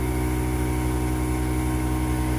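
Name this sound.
air compressor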